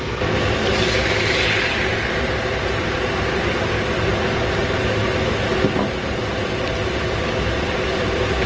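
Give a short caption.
Beaten egg sizzling in a hot nonstick frying pan over a steady hum.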